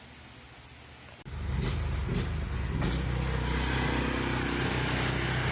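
Ford Super Duty pickup truck engine running. It is low and steady at first, then about one and a half seconds in it suddenly becomes much louder and holds steady.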